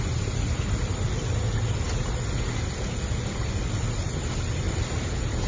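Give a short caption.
Steady high-pitched insect chorus, crickets or similar insects calling, over a faint low rumble.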